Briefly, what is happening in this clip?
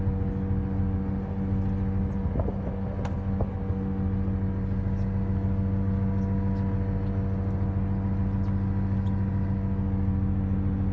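Fishing boat's engine running steadily with a deep, even drone, with faint scattered clicks from the net and floats being hauled and handled.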